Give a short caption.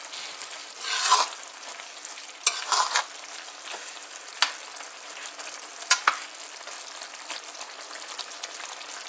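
Metal spoon stirring a thick squash and chicken curry in a frying pan, scraping against the pan in about a dozen irregular strokes, over the steady sizzle of the simmering curry.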